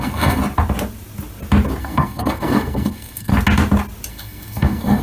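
Small hex key turning a machine screw out of a circuit-board stack: scattered light clicks and scrapes of metal on metal, with a few sharper ticks.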